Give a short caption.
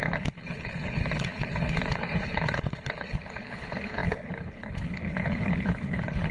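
Mountain bike running fast down a dirt singletrack: steady tyre and wind rumble on the bike-mounted microphone, broken by constant small clatters and knocks as the bike rattles over bumps and roots.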